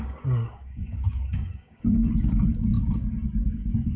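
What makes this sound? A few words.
keyboard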